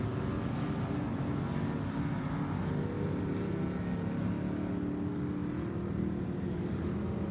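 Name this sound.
race car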